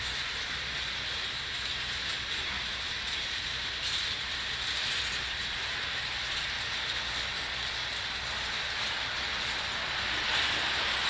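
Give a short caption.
Norfolk Southern freight train's gondola cars rolling past, steel wheels running on the rails with a steady high hiss. Scattered knocks from the wheels.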